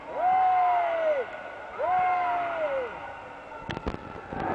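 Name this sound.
child voice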